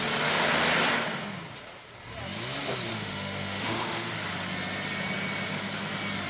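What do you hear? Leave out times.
Mitsubishi Pajero Sport's engine working under load in deep mud.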